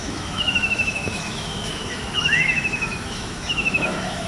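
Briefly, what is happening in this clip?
Birds calling outdoors.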